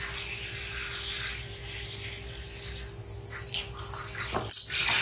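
Water being splashed by hand over a wet baby monkey during its bath: faint trickling and dripping, then two loud splashes close together near the end.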